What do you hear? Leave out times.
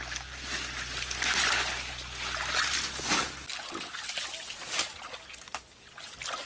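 Muddy pond water splashing, sloshing and trickling in irregular bursts, with leaves and stems rustling, as water hyacinth plants are torn up and thrown out.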